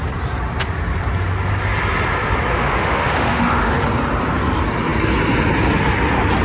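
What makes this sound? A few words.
road traffic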